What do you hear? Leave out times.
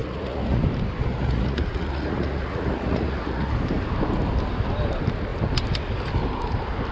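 Wind rushing over the microphone of a moving bicycle, mixed with street noise.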